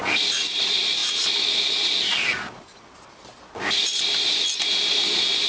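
Table saw running and cutting thin wooden strips to length on a crosscut sled: a steady high whine with the rasp of the blade in the wood, in two passes with a short break between them. A few sharp clicks come just before the first pass.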